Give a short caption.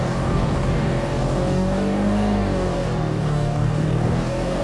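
Side-by-side dune buggy's engine running under load, heard from on board.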